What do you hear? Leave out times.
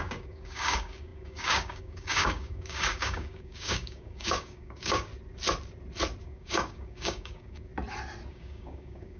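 Kitchen knife chopping cabbage on a round wooden cutting board.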